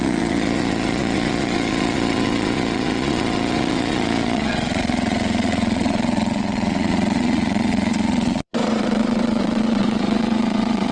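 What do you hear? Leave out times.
A 1960s Bolens 1050 garden tractor's 10 hp engine running under load while its mower deck cuts grass.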